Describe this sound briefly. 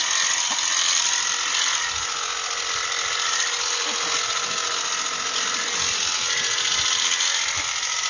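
Electric sheep shears running steadily, a motor hum with a buzzing cutter, clipping a sheep's fleece, with a few small clicks.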